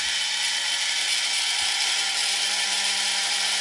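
Small yellow plastic-geared DC hobby motor running steadily at about 240 RPM, a constant whir with gear whine, its slotted encoder disk spinning on the shaft.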